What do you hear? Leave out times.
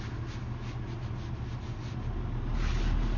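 Hand float scraping over wet concrete in a small wooden form, in repeated short strokes as the slab surface is smoothed.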